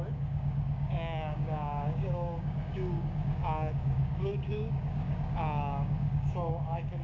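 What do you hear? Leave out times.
Kawasaki Vulcan 1700 Nomad's V-twin engine idling steadily, with a man's voice talking over it.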